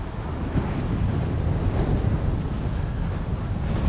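Wind buffeting the microphone, a steady low rumble, with the wash of the sea's surf underneath.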